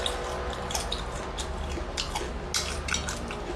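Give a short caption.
Close-up chewing of raw marinated seafood: wet, squishy mouth sounds with irregular sharp clicks and snaps.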